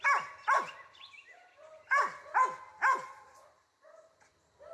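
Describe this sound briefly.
Cur dog barking up a tree at a squirrel it has spotted, the bay of a treeing dog.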